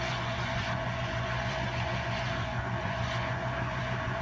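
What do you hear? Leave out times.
Hot air rework station blowing on a laptop logic board to melt the solder under a capacitor being removed.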